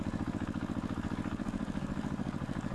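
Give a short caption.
Tractor engine running with a steady, even chug.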